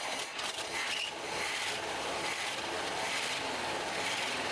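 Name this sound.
truck engine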